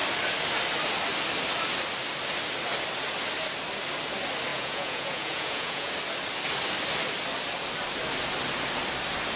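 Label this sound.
frame saw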